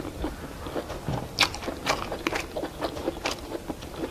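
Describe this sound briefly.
Close-miked eating of okra soup with fish and chicken by hand: chewing and biting, with many irregular sharp wet mouth clicks and crunches.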